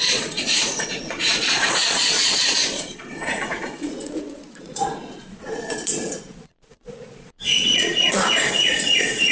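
Wet spitting and mouth sounds as a woman works up saliva and spits it into a glass, in irregular sputtering bursts. Near the end there is a quick run of high chirps and a sharp click.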